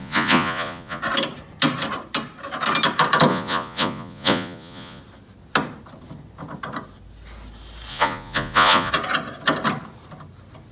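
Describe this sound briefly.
A wrench tightening the nut on the wheel-height adjustment bolt of a Troy-Bilt walk-behind mower: metal clicking and clinking in short runs, with brief pauses between.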